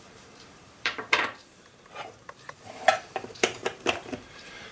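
Small cast-metal parts of a Stanley 71 router plane clinking and being set down on the workbench. There is a pair of sharp clicks about a second in, then a run of lighter clinks and taps over the next couple of seconds.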